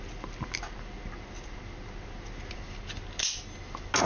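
Steel locking pliers clicking against a laptop's bent copper heatsink as it is bent back straight. There is a sharp snap about three and a half seconds in as the pliers let go, then a short metallic clatter near the end.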